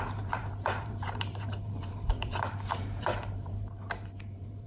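Small precision screwdriver working the tiny screw that holds the M.2 SSD to the motherboard: sharp, light metal clicks, three in the first second and four more between two and three and a half seconds in.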